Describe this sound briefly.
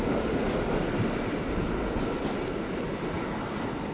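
Koleje Śląskie EN57 three-car electric multiple unit rolling past close along the platform as it pulls into the station, its wheels rumbling and clacking over the rail joints.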